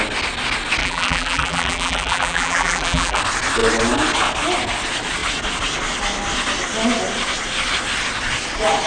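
Hand wet-sanding of fresh clear coat with ultra-high-grit sandpaper on a pad: a continuous wet rasping rub as the paper is worked side to side, sanding the orange-peel high spots off the clear coat.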